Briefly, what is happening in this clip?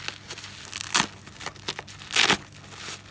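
Soapy car sponge being squeezed and ripped apart by hand, making irregular bursts of wet tearing, some much louder than others.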